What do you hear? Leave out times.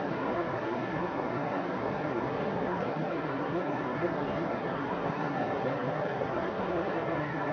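Steady, loud rushing machine noise with a faint high hum, unchanging throughout.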